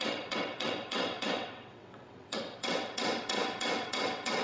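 Hammer blows on a rust-seized steel ratchet head clamped in a vise, about three ringing metallic strikes a second, with a pause of about a second midway before the blows resume. The hammering is meant to break the rust loose, and the head is not budging.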